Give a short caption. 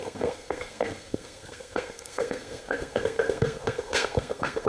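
Plastic dough scraper scraping and knocking against the inside of a glass mixing bowl, a run of quick irregular clicks and scrapes, as risen yeast dough is worked loose from the bowl.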